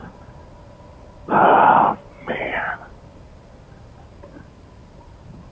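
A man's voice: two short, unintelligible utterances about one and a half seconds in, the second quieter, over an otherwise quiet background.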